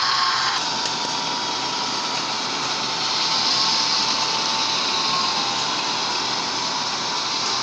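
HO-scale model diesel train running, the Soundtraxx Tsunami 2 decoder's diesel sound playing through the locomotive's small speaker mixed with wheel and drive noise: a steady rushing noise with a thin steady whine through it.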